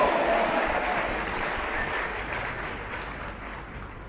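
Audience applauding steadily in a pause of the speech, an even clapping that holds through the pause and fades slightly toward the end.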